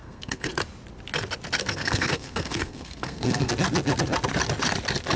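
Plastic knife and fork cutting into a piece of chicken on aluminium foil: a run of small clicks and crackles, sparse at first and thicker in the second half.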